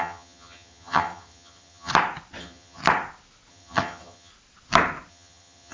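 Kitchen knife slicing a firm log of chocolate cookie dough with chopped hazelnuts. Each cut ends in a sharp knock of the blade on a wooden cutting board: six even cuts, about one a second.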